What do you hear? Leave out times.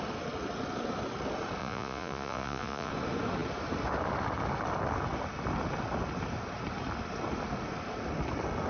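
Motorcycle riding along a road: wind rushing over the microphone with the bike's running engine and tyre noise underneath.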